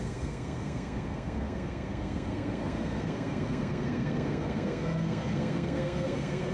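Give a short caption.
NSW TrainLink V-set double-deck electric intercity train at a platform, with a steady low hum from its equipment.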